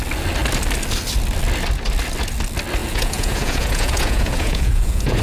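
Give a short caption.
Downhill mountain bike running fast over a rough dirt trail: tyres rumbling on the ground with steady rattles and knocks from the bike over bumps.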